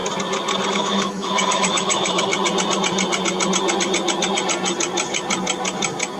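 Rapid, even mechanical clicking, about nine clicks a second over a low steady hum, as the MH28 benchtop mill's head is turned back upright; the clicks grow stronger about one and a half seconds in.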